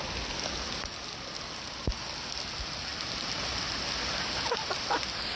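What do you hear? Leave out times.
Steady hiss of light rain.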